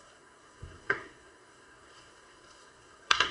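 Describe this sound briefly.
Kitchen knife knocking against a wooden cutting board while cutting plums.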